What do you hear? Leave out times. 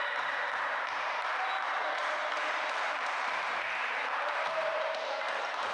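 Volleyball rally in a sports hall: players and spectators calling and shouting over crowd noise, with the ball striking hands and the floor.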